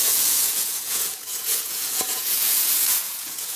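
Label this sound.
plastic bag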